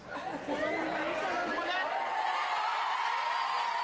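Theatre audience laughing and chattering, many voices at once, swelling up about a third of a second in and then holding steady.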